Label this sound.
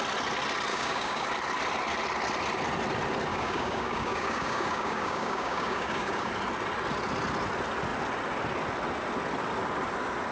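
diesel locomotive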